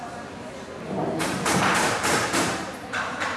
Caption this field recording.
coffee house bustling with customers.